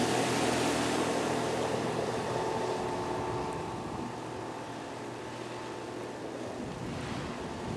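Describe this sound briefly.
Outboard motor of a Sibir 460 fiberglass motorboat running at speed, with the rush of the hull and spray on the water.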